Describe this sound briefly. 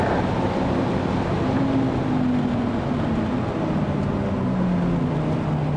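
Mazda 3 MPS's turbocharged 2.3-litre four-cylinder engine heard from inside the cabin under hard track driving.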